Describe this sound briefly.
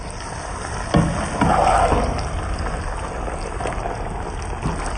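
Fried tofu fritters and sauce sizzling in a frying pan, with a few clicks of the spatula against the pan as they are stirred together.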